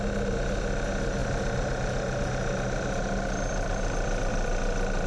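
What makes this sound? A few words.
car engine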